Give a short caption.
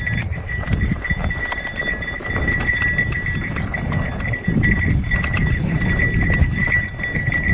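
Mountain bike rolling over a rocky dirt trail: tyre rumble with irregular knocks and rattles as the bike bounces over rocks and ruts. A steady high ringing, like a small bell, runs over it throughout.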